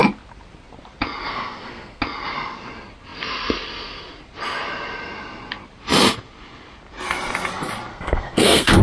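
A person breathing heavily close to the microphone, a run of breaths about a second each with short gaps between them. A short, loud burst comes about six seconds in, and louder bumps near the end.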